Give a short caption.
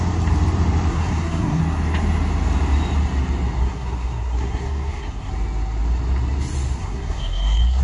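Heavy diesel engines of a wheel loader and dump trucks running under load as rock fill is pushed.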